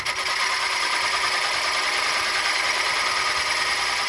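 A turning tool cutting into a spinning wooden spindle on a wood lathe, a steady scraping cut with a fast, even pulse, as a small step (shoulder) is cut into the handle. It grows louder a moment in, as the tool bites deeper.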